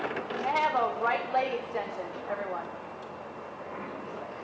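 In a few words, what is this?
voice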